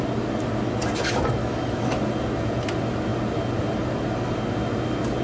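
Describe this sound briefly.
A steady low machine hum, like a fan or air-conditioning unit running.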